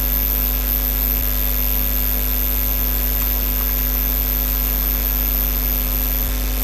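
Steady electrical mains hum with a constant high whine in the recording, and two faint ticks about a second in and near the end.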